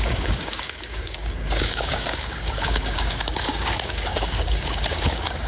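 Pink salmon thrashing in shallow creek water: a quick string of wet slaps and splashes over the running water of the shallows, with a low rumble underneath.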